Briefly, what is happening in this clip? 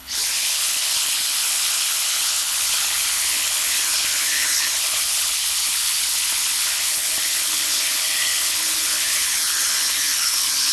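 Small handheld electric grinder trimming the excess edge off a fiberglass helmet shell.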